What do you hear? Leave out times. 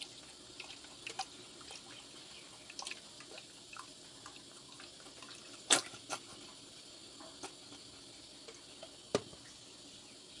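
Water splashing and dripping in a steel bowl as pounded pandan leaves are mixed into it. Scattered small splashes and clicks.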